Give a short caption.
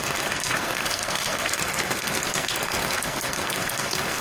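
Steady rain falling, with many individual drops ticking sharply on a hard surface over an even hiss.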